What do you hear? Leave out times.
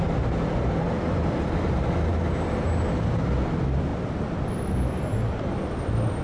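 Bombardier Flexity streetcar standing close by.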